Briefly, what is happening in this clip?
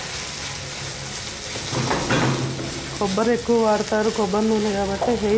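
Food sizzling as it fries in a frying pan while a spatula stirs it.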